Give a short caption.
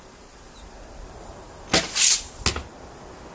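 A Junxing M183 recurve bow being shot: a sharp snap as the string is released.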